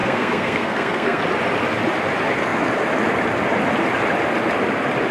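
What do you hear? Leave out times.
Fast, rocky mountain stream rushing over boulders: a steady, even rush of water.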